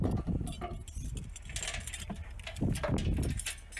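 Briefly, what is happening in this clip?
Steel trailer safety chains clinking and rattling as they are handled and hung over the tongue jack.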